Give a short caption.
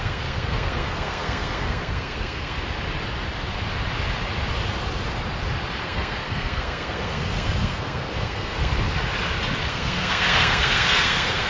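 Wind buffeting the microphone over the steady wash of breaking surf.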